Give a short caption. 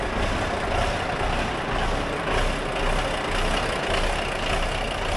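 Big Bud 600/50 tractor's diesel engine running steadily just after starting, with a deep rumble.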